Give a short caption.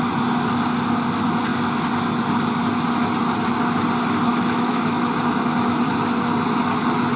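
Case IH Axial-Flow combine harvester running steadily while cutting oilseed rape: a loud engine and threshing hum with a strong low drone.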